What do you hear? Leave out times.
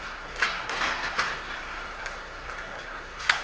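Badminton rally: rackets striking the shuttlecock with sharp, separate cracks at uneven intervals, about six in all.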